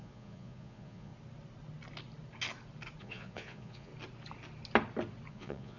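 Eating mouth sounds while drinking broth from a ceramic bowl: swallows, wet mouth clicks and lip smacks starting about one and a half seconds in, with a sharp clink about four and a half seconds in as the bowl is set down on the tray.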